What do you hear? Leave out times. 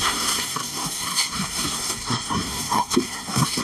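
Lions growling and snarling in a run of short, rough growls: a lioness and a male lion quarrelling as he keeps her off the meat.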